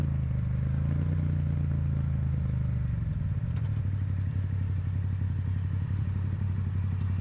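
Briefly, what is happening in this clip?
Yamaha MT-07's parallel-twin engine running steadily at low revs.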